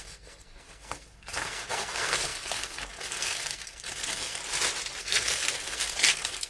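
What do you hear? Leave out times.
Small metal camping gear being handled: a folding pocket stove and metal tray clink and clatter on a wooden table in a run of sharp knocks.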